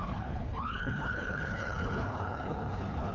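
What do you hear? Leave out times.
Roller coaster riders screaming in long, held cries, several voices overlapping and rising and falling in pitch. Under them is the heavy rumble of wind and track from the moving coaster train.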